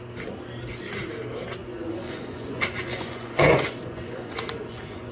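Kitchen knife working on a wooden cutting board, trimming fat from pig skin: a few faint scrapes and light ticks, then one sharp knock of the knife on the board about three and a half seconds in. A faint steady hum runs underneath.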